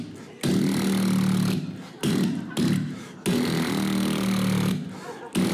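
A man imitating a rotary telephone dial with his voice, close on a microphone: about six buzzing, rattling whirrs in a row, most about a second long, separated by short gaps, like the dial spinning back after each digit.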